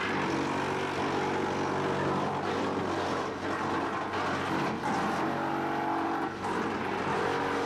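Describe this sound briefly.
Teknamotor Skorpion 500EB stationary drum wood chipper running under load, its knife drum chipping sawmill slab edgings fed in on the infeed conveyor.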